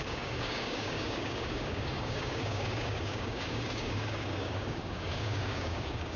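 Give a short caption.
Intermodal freight train rolling past: a steady rumble of the cars with repeated clicking of wheels over rail joints.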